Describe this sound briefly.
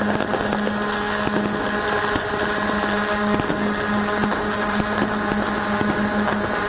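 Ghostdrone 2 quadcopter's motors and propellers humming steadily at one pitch in flight, with faint firework bangs and crackles underneath.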